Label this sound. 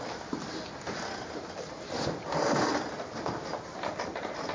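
handling noise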